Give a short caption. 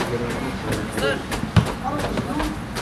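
Outdoor football-pitch ambience: scattered distant voices of players and onlookers.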